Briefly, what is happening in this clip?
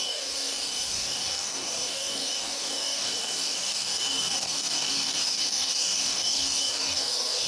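Chainsaw running at full throttle on a chainsaw mill, ripping lengthwise through a leylandii slab.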